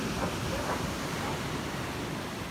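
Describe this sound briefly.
Ocean surf breaking and washing in, with wind noise on the microphone.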